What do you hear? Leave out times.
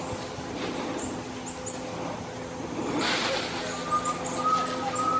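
Bolivian squirrel monkeys giving many short, very high-pitched chirps and peeps as the troop moves through the treetops.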